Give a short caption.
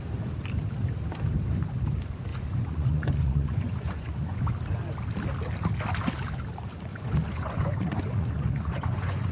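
Wind buffeting the camcorder microphone, over the splashing and lapping of lake water around hands holding a carp at the surface for release.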